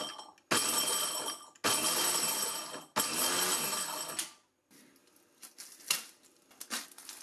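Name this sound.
mini chopper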